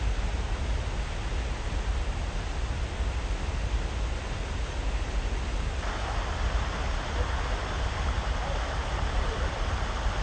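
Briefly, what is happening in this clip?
Steady rush of a mountain stream and waterfall, with a deep rumble underneath.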